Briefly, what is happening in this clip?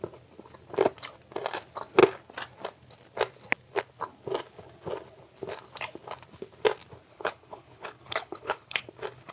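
Close-up eating by hand of rice mixed with spinach curry: wet, smacking chewing with many sharp mouth clicks and smacks in quick succession.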